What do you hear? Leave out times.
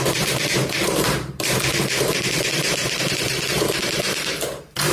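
Antique manual typewriter being typed on quickly: a dense, fast run of typebar strikes clacking against the platen, broken by a few brief pauses.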